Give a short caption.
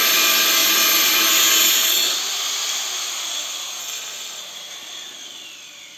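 Handheld electric angle grinder running at full speed with a steady motor whine.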